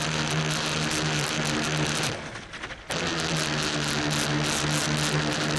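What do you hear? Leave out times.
Radio-controlled model speed boat's motor running at high revs with a steady buzzing pitch.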